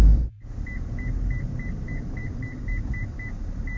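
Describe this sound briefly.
Pickup truck's reverse parking-sensor beeping.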